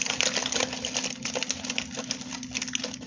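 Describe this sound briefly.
Aluminium foil crinkling and crackling in quick, irregular rustles as hands fold and crimp it shut around a mixiote parcel.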